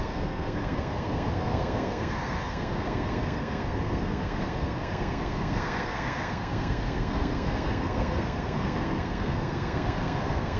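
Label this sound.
wind noise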